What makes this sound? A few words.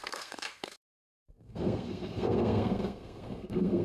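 applause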